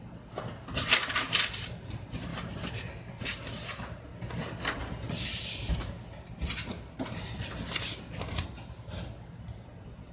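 Scattered small clicks and taps at irregular intervals, with a short rustle about halfway through.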